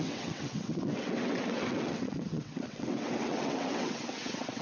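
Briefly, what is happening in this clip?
Skis sliding and scraping over hard-packed snow, with wind buffeting the microphone.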